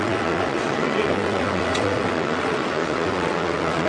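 Steady restaurant room noise: an even hiss over a low hum, with faint voices in the background and a light click about two seconds in.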